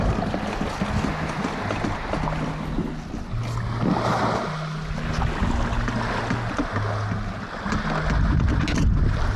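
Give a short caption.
Wind gusting on the microphone over splashing, lapping water.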